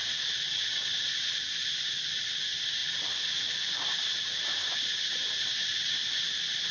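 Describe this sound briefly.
A steady, high-pitched insect chorus, one unbroken buzzing drone.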